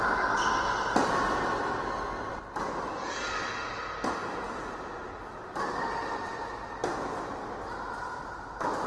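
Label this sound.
tennis ball hit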